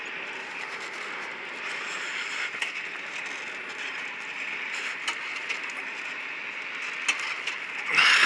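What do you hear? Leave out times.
Gas-powered racing go-kart running, heard through its onboard camera as a steady, muffled mix of engine and wind noise.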